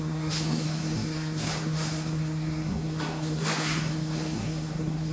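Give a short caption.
A steady low hum, with four or five short rustles of loose paper over it.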